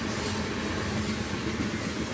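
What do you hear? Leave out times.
Freight train of tank cars rolling past close by: a steady rumble of steel wheels on the rails, with a constant run of clicks and clacks from wheels crossing rail joints.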